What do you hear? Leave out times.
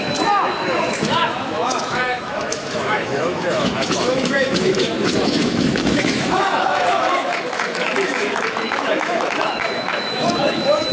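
Foil fencers' footwork thudding on the piste and sharp clicks of blades and equipment during a bout, over a steady background of voices in a large hall.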